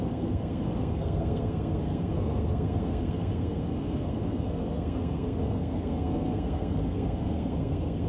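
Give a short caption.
Running noise heard inside the cab of a KTX-Sancheon-type SRT high-speed train travelling through a tunnel.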